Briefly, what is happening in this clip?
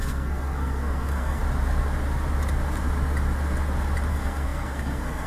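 Car cabin noise picked up by a dashboard-mounted action camera while driving: a steady low engine and road rumble.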